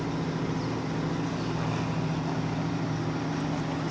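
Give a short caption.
An engine running steadily at one constant speed, a low even drone that does not change.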